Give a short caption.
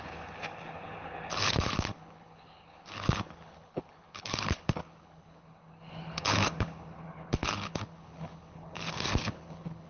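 Stick-welding arc crackling on thin square steel tubing in about a dozen short bursts with quiet gaps between them: the arc is struck and broken off again and again rather than run as one continuous bead.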